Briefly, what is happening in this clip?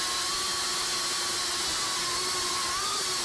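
FPV drone's electric motors and propellers whining over a steady hiss. The pitch wavers up and down as the throttle is worked.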